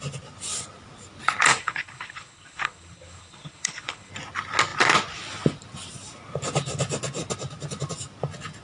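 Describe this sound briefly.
Coloured pencil scratching fast back and forth on paper as a drawing is shaded in, in stretches with short pauses. Two sharp clicks stand out in the latter half.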